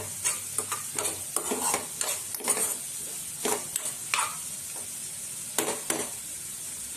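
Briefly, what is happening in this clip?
Spatula stirring and scraping prawns and sliced onions in a non-stick kadai over a steady frying sizzle.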